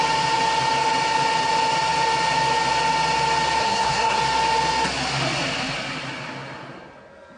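Metal lathe running with a steady high whine, switched off about four and a half seconds in and spinning down to a stop.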